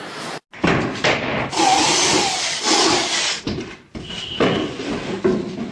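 Laminated wooden cabinet door panel being handled and offered up to a kitchen base cabinet: a run of scrapes, rubbing and several light knocks of board on the cabinet frame.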